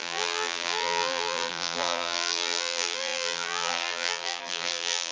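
Several 1/8-scale nitro buggies' small two-stroke glow engines revving up and down at the same time, their high, wavering pitches overlapping.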